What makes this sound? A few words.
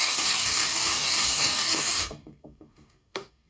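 sandpaper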